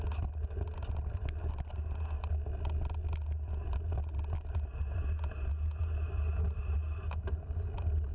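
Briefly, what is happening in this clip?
Mountain bike riding over a dirt singletrack, heard through a handlebar-mounted action camera: a steady heavy low rumble of wind and trail vibration on the microphone, with frequent small clicks and rattles from the bike.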